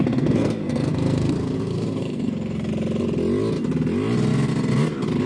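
Enduro dirt-bike engine running under throttle, revving up and down several times as it climbs the trail.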